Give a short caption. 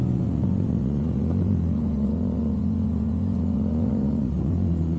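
Aprilia RS660's parallel-twin engine through a Mivv Delta Race exhaust, under way on the road.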